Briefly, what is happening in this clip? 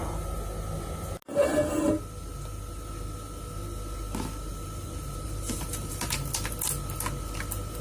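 Scattered light clicks and taps of kitchenware, a steel saucepan against a plastic container, over a steady low hum with a faint high whine.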